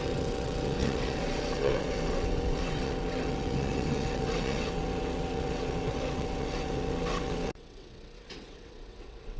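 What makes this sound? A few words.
pressure washer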